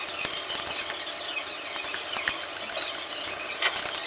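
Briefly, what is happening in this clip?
A wire balloon whisk beating a thin, watery liquid in a glass bowl, its wires ticking and clinking rapidly and irregularly against the glass.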